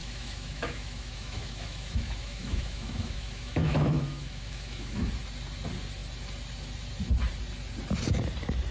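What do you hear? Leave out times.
Rice and pork frying in a hot oiled pan with a steady sizzle, broken by scattered scrapes and knocks as rice stuck to the bottom of a bowl is scraped out into the pan.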